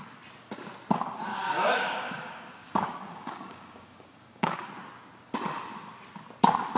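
A tennis ball being hit with rackets and bouncing on an indoor court, heard as a string of sharp knocks at uneven intervals, each ringing out in the large hall's echo. A voice calls out briefly about a second in.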